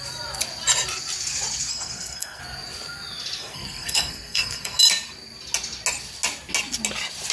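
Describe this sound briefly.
Metal spoon clinking and scraping against a bowl in repeated sharp clicks as a child eats rice.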